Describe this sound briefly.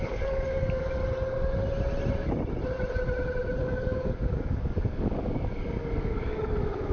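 Racing go-kart's motor heard from on board.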